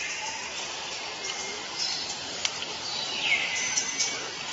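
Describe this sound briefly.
Forest background with a short, high call that drops sharply in pitch and levels off, repeated about twenty times at uneven intervals, some close together in runs, with a few faint clicks.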